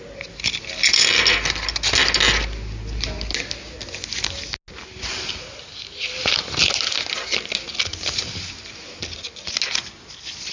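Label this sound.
paper wrapping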